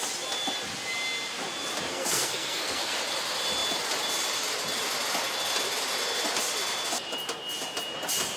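Assembly-plant floor noise: a steady wash of machinery with a high beeping tone that comes and goes. About seven seconds in, a continuous high tone starts, with scattered clicks.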